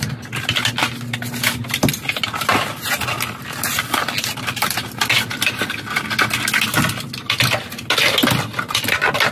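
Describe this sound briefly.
Hot Wheels blister packs being torn open by hand: crinkling and crackling plastic and cardboard, with small clicks and clatters from the die-cast cars being handled.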